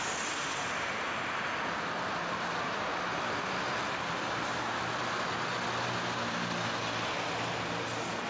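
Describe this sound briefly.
Diesel engine of a Caio Apache VIP II city bus on a Mercedes-Benz OF-1722M chassis running as the bus moves through the terminal.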